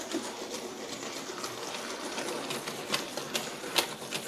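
Hornby 00 gauge Ruston shunter model running, its small electric motor whirring steadily as it propels a rake of wagons over pointwork, with occasional clicks of wheels over rail joints and points.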